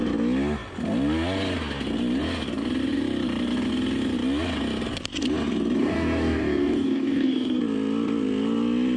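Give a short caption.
KTM enduro dirt bike engine revving in repeated short surges.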